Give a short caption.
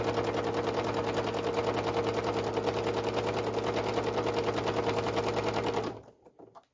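Baby Lock Soprano sewing machine running at a steady, rapid stitching pace during free-motion stitching.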